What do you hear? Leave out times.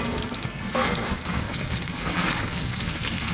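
Newly lit kindling fire crackling in a small steel wood stove, with irregular snaps, clicks and knocks as twigs are broken and fed in through the open door.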